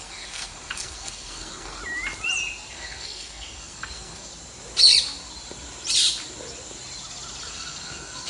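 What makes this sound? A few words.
birds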